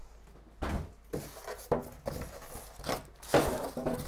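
Boxed merchandise and cardboard packaging being handled and set down: a string of knocks and scrapes, the loudest about three and a half seconds in.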